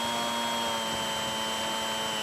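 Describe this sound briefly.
Bixler 3's electric motor and pusher propeller whining steadily in flight, heard from on board over a steady rush of air.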